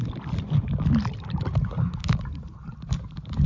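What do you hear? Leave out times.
Pool water heard through a submerged camera microphone.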